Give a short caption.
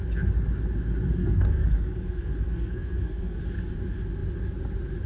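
A car driving, heard from inside the cabin: steady low road and engine rumble.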